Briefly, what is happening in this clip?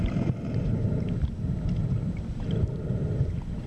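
Underwater noise picked up by a camera in its housing: a steady low rumble with scattered sharp clicks.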